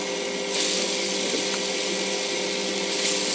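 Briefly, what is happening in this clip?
Green pea vadas sizzling as they are dropped one at a time into hot oil, the oil bubbling hard around them.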